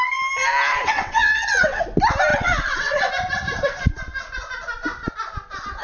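A woman shrieking and laughing, high-pitched, with a long drawn-out cry from about two seconds in.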